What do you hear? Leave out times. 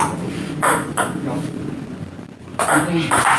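A table tennis rally: quick runs of sharp clicks as the ball is struck by the paddles and bounces on the table, with short pauses between rallies.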